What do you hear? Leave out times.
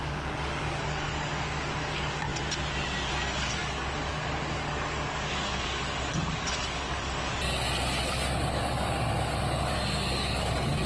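XCMG XE210i crawler excavator's diesel engine running steadily, with a few light knocks.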